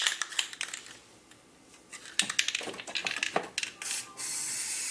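Metallic clicks and clinks, then from about four seconds in a steady hiss of an aerosol spray-paint can spraying.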